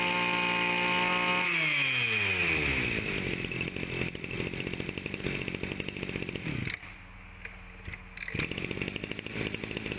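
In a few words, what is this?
brush cutter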